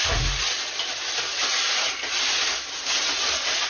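Packaging rustling and crinkling as it is handled and pulled away, with a dull bump about half a second in.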